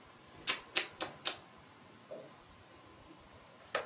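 Four short, sharp clicks in quick succession, then one more just before the end.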